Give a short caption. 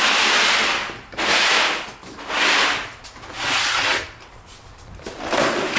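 Rubbing and brushing noise against the camera's microphone as it is carried close to the body.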